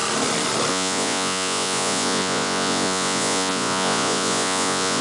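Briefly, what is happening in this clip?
Pneumatic air file with fresh 40-grit paper sanding body filler, running steadily with a constant hum under the rasp of the paper.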